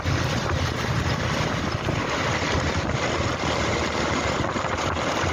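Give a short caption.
Wind rushing over the microphone and the running of a motor scooter's engine and tyres during a ride at road speed, a steady unbroken noise.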